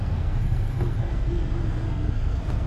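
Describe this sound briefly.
Steady city street traffic noise, heaviest in the low end.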